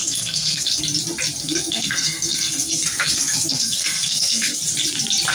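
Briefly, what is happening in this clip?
Tadka sizzling in hot oil in a steel kadhai over a wood-fired chulha: a steady frying hiss with many small crackles and pops.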